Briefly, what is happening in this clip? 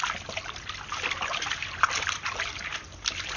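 Water sloshing and splashing in a metal basin as whole snakehead fish are washed by hand.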